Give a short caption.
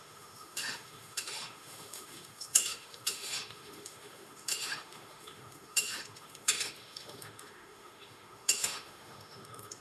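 Daler bori (sun-dried lentil dumplings) frying in hot oil in a wok, with a faint sizzle. A metal spatula stirs them, scraping and knocking against the pan in irregular strokes.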